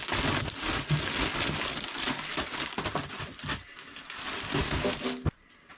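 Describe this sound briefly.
Clear plastic wrapping crinkling and rustling as it is handled and pulled off a resin 3D printer.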